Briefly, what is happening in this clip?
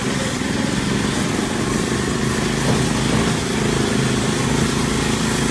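Off-road buggy engine running under way, heard from the buggy's seat.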